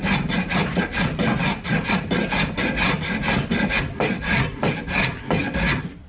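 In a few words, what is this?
hand plane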